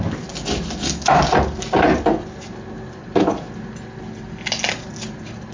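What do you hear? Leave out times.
Pots, pans and metal utensils being handled in a kitchen: irregular clinks and clatters, with a couple of longer scraping bursts.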